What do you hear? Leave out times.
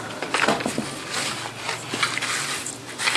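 Paper gift bag and ribbon rustling and crinkling as they are handled and the ribbon is wrapped around the bag: short, irregular rustles with a few sharper crackles.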